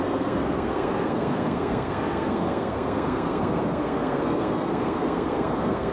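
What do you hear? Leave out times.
Pacific Ocean surf: a steady, even wash of breaking waves with no single crash standing out.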